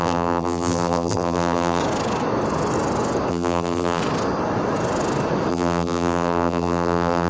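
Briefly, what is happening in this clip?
Stray cat purring steadily, very close to the microphone, with a few faint clicks.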